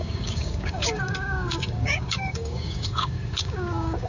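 A cat meowing a few times in short, wavering calls, the longest about a second in, over sharp little clicks and smacks of eating.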